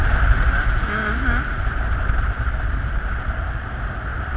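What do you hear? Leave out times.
Wind rushing over the microphone in paraglider flight: a steady low rumble and rush.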